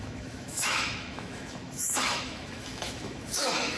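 Three short, sharp rushes of air about a second and a half apart, one with each hook thrown at the air while shadowboxing; the last is the loudest.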